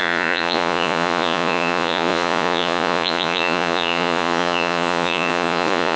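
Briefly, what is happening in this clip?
Small birds chirping, many short high notes and quick trills, over a steady background hiss.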